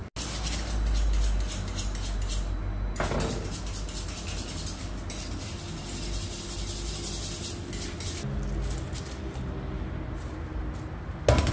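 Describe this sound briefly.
A kitchen tap running water into a stainless steel bowl in a sink as peeled onions are rinsed, with a few knocks and clanks of the metal bowl.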